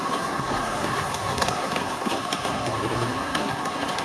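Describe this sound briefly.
A model diesel multiple unit train running slowly along the layout's track: a steady small electric motor whine with a light, continual clicking of wheels over rail joints and points.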